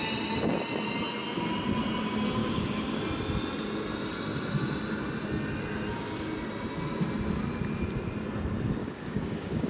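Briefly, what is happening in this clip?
ES2G Lastochka electric multiple unit pulling away, its traction motors giving a several-toned whine that rises steadily in pitch as the train accelerates.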